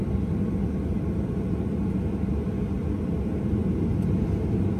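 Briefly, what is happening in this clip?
Boeing 737-800's CFM56-7B turbofans at low thrust while taxiing, heard inside the cabin as a steady low rumble and hum.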